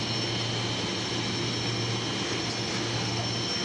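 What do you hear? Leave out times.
PVC foam board extrusion line running: a steady machine noise with a high whine, and a low hum that keeps cutting in and out.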